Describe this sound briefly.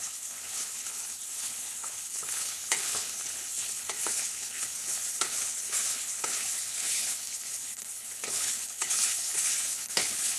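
Diced pork for chicharrón sizzling in a stainless-steel pot while being stirred with a wooden spoon, the spoon clicking and scraping against the pot many times.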